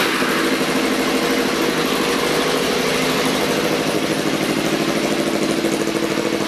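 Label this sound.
motorcycle engine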